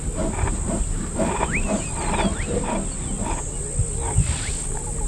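Male lion eating a fresh kill: irregular chewing, crunching and tearing at the carcass, over a steady high insect drone.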